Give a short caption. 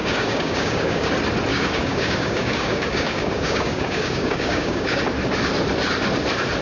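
Steam-hauled train heard from an open carriage window behind New South Wales Railways 32 class and 59 class steam locomotives.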